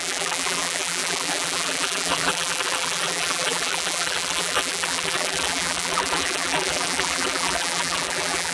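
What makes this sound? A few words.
water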